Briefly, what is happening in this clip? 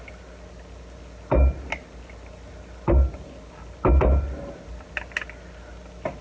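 A spatula knocking and tapping against glassware as melted butter is scraped from a glass measuring cup and stirred into crumbs in a glass bowl: about ten separate clinks spread out, some with a short ring.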